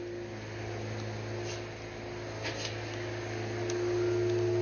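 A steady mechanical drone: a low hum with a few held tones above it, swelling slightly about four seconds in.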